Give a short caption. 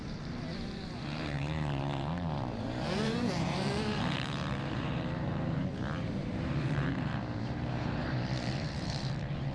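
Several off-road motorcycle engines revving up and down, their overlapping pitches rising and falling without a break.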